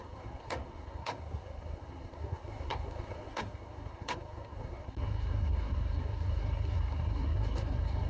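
Tractor engine running with a steady low rumble, under two runs of three sharp knocks, each about two-thirds of a second apart. About five seconds in, the engine suddenly gets louder and holds there, and the knocks stop.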